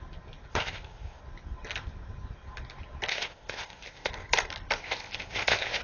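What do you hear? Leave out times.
Irregular clicks, taps and short rattling bursts of a set of rings being handled and separated from one another or from their packaging.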